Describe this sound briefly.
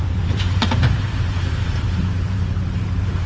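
A fishing boat's engine running steadily, a low even drone heard from inside the wheelhouse.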